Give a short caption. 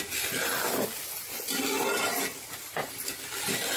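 A metal spoon stirring and scraping a thick masala paste as it fries on high flame in a metal pan, with scattered clicks where the spoon knocks against the pan.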